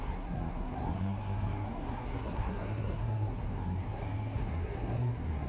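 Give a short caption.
Steady city traffic: cars and SUVs driving past in the near lanes, with a continuous low rumble of engines and tyres that swells as each vehicle goes by.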